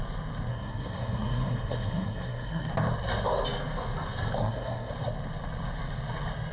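A steady low rumble of room noise, with a sharp knock about three seconds in and a few softer clatters after it, like things being handled on a desk while someone shifts in their seat.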